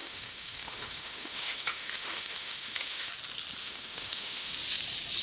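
Onglet (hanger) steak sizzling on a hot ridged grill pan: a steady high hiss of frying with small pops and crackles scattered through it.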